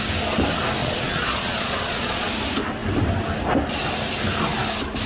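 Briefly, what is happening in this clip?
Carpet extraction wand running over carpet: a steady hiss of suction and water spray.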